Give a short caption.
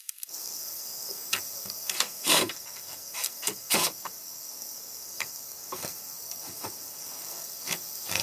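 A steady, high-pitched insect chorus shrilling.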